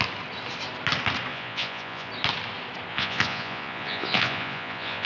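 Basketball bouncing on a hard court: about eight sharp, irregularly spaced thuds.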